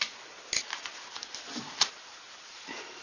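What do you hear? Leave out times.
Irregular small clicks and taps of plastic and metal parts being handled and fitted as an electric drill's housing is put back together.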